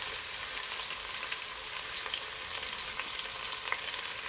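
Sliced onion and sweet pepper sizzling in hot oil in a pot, a steady crackle with scattered small pops.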